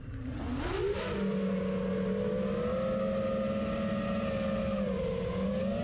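Brushless motors of a 5-inch FPV racing quadcopter (DYS SE2205 2300KV) whining with heavy wind and prop-wash rumble. The pitch drops as the throttle is chopped at the start, climbs back about half a second in, holds fairly level, then rises and falls again near the end.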